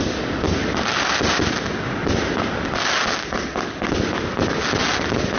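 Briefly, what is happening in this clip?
Consumer firework cakes firing in a rapid, unbroken barrage.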